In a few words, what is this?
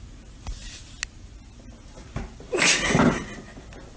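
cat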